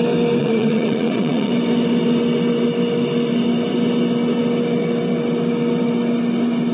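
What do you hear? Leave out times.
A 1/20-scale Liebherr 996 hydraulic RC excavator running with a steady, engine-like drone and a constant hum, with no change in speed.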